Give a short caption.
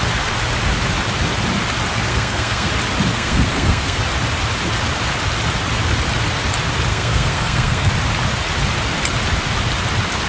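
Heavy rain falling steadily onto open water, a dense even hiss. Low rolls of thunder swell and fade under it several times.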